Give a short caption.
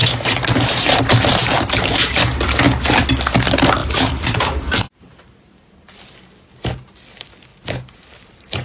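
Hands squeezing and kneading slime.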